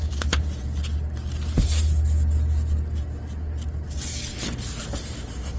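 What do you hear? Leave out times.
Pages of an old paper book being handled and turned.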